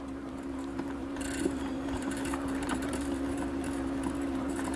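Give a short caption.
Polymer clay being rolled into a log under the palm on a work surface.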